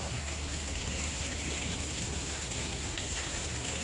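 Torrential rain pouring steadily onto a paved street: a dense, even hiss of rain with a low rumble underneath.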